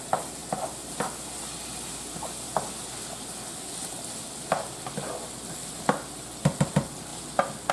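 Ground beef, sausage, onion and bell pepper sizzling in a skillet while a spatula stirs them, with a dozen or so sharp clicks and scrapes of the spatula against the pan, most of them in the second half.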